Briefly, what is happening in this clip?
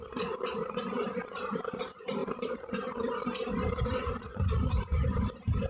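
Honeybees buzzing around an open hive, a steady low hum, while a knife cuts and scrapes through wax honeycomb on a frame with sticky, wet sounds and small clicks. Low thumps and rumbles come and go throughout.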